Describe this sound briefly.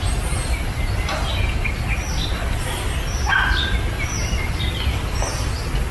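Many wild birds calling.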